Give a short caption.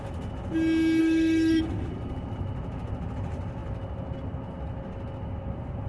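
Inside an Olectra K7 electric bus on the move: steady road and tyre noise with a steady motor whine.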